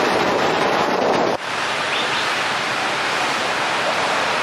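Steady outdoor ambience of wind and street noise at a light-rail stop. It cuts off abruptly about one and a half seconds in to a quieter steady background, with two faint short high squeaks just after.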